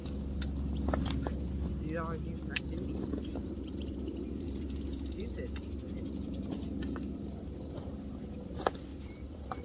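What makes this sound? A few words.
cricket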